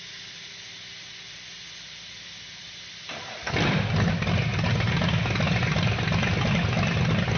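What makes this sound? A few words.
V8 engine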